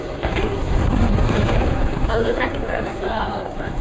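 A loud, even rushing noise close to the microphone for about the first two seconds, then a woman's voice singing a few short, held notes without clear words.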